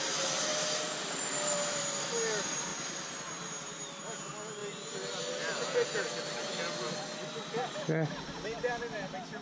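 High whine of electric ducted fans on radio-controlled model jets flying a loop overhead, dipping in pitch through the middle and rising again. A few short words are spoken near the end.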